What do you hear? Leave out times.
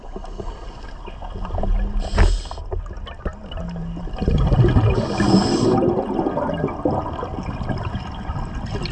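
Scuba diver breathing through a regulator underwater.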